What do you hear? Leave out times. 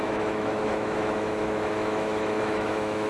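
A 49cc two-stroke pocket bike engine mounted on a bicycle, running at steady high revs.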